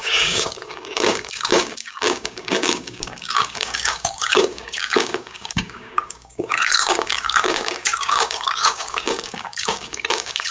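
Close-miked biting and chewing of cherry tomato tanghulu, its hard sugar shell cracking into loud crunches with wetter squishy chewing between. The loudest crunching comes right at the start and again about six and a half seconds in.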